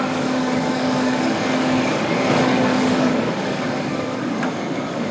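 Steady machinery hum with a low steady tone that breaks off a few times and fades out about halfway through.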